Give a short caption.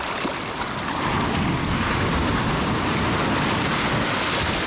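Atlantic Ocean surf washing up over the sand at the water's edge and draining back.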